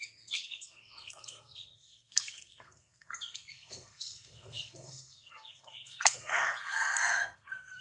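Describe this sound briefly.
Water splashing and dripping in a plastic basin as hands wash a baby monkey, coming in irregular bursts.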